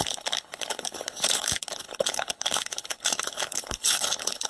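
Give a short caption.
Trading-card hanger pack wrapper crinkling and tearing as it is pulled open by hand.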